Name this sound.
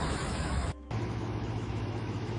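engine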